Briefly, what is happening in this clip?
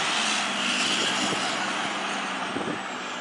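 Seagrave fire engine's diesel engine running as it pulls out and drives off.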